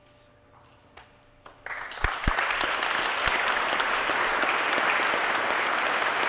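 Audience applauding, breaking out suddenly about two seconds in and holding steady, with a couple of sharp knocks near its start.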